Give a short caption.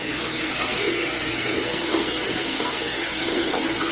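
Bathroom tap running steadily into a sink as a face is rinsed.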